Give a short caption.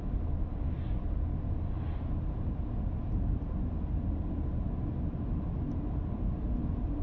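Steady road noise inside a moving car: engine and tyres rumbling low at cruising speed on the road.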